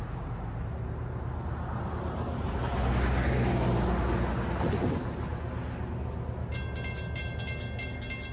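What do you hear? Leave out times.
Two road vehicles pass by over a steady low rumble.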